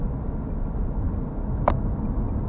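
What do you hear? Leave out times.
Car driving along a street, heard from a dashcam inside the cabin: a steady low rumble of road and engine, with irregular sharp clicks and rattles.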